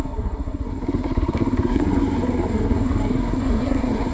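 Suzuki DR650's single-cylinder four-stroke engine running at low speed under light throttle, its firing pulses steady. It eases off slightly about a second in, then pulls evenly again.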